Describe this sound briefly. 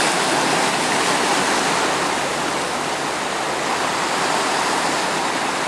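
Sea surf breaking and washing against a rocky shore.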